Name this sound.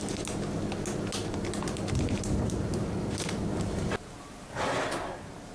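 plastic wrapper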